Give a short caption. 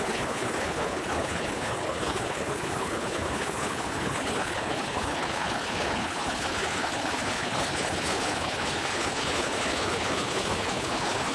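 Steady rush of a waterfall and river rapids pouring over rock ledges.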